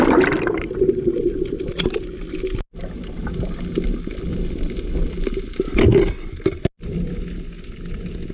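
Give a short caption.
Muffled underwater sound picked up by a camera going into the sea.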